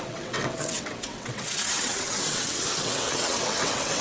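Masking tape being peeled off fabric: a steady dry tearing rasp lasting about three seconds, starting after a few light clicks of handling and stopping abruptly.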